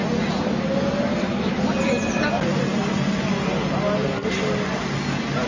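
Busy street ambience: people's voices over a steady rumble of traffic, with one sharp click about four and a half seconds in.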